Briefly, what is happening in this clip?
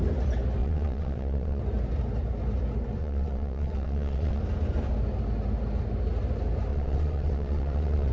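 Scania Omnicity double-decker bus on a Scania N230UD chassis, heard from inside the cabin: the diesel engine drones steadily under way, mixed with road and tyre noise and light interior rattles.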